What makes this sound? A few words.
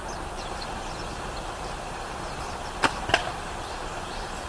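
nunchaku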